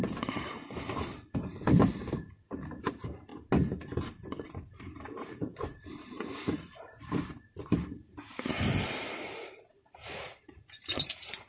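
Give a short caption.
Irregular clicks, taps and knocks from hands working around a car's plastic roof lamp.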